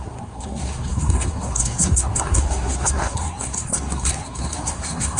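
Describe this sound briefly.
A guinea pig chewing a piece of grape.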